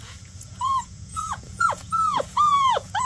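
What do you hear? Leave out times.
Puppies whining.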